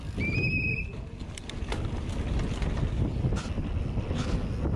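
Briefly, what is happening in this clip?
Wind buffeting the microphone on a fast mountain bike descent, with tyres rolling over concrete and the bike rattling over bumps in scattered sharp clicks.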